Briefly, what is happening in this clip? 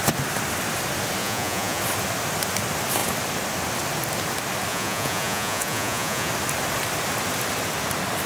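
Steady rush of a shallow creek flowing over stones, with a few sharp crackles from a wood fire burning on embers.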